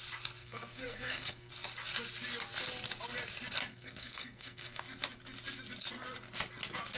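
Paper crinkling and polyester stuffing rustling as stuffing is pushed into a taped paper squishy, a busy irregular crackle of many small sharp crinkles.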